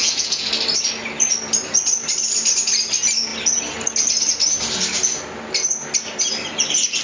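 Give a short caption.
A colony of caged lovebirds chirping.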